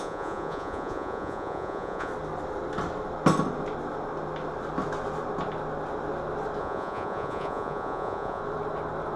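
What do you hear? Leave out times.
A steady hum, with scattered sharp clicks and knocks as a metal bathroom vanity light bar is handled and mounted to the wall.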